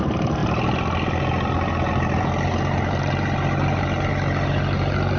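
Small river boat's engine running steadily, a low even drone that holds at one pitch.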